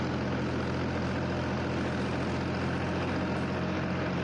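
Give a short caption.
Diesel farm tractor engine running steadily as the tractor drives along, heard close up from the seat beside the driver.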